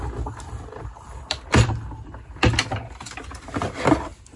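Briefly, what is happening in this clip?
Hand-cranked Stampin' Cut & Emboss die-cutting machine running a plate sandwich with dies and cardstock through its rollers and back.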